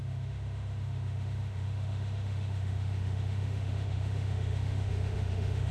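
Newly built 2332cc air-cooled VW flat-four with dual 44 Weber carburettors and a stainless exhaust, running on a run stand with the throttle worked by hand; the engine sound builds steadily louder. The Weber main-circuit fault behind its high-rpm stumble has been repaired, and it runs clean.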